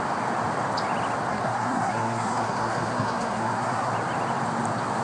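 Steady outdoor background hiss with a few faint, short, high bird peeps.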